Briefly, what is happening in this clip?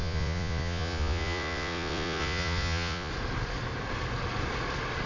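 Car driving at speed on a road: a steady rush of tyre, road and wind noise over a low engine hum.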